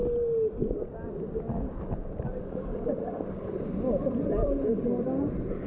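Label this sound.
waterfall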